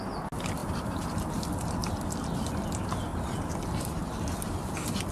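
A pet dog making noises while it rolls on its back at play, with one short louder sound near the end.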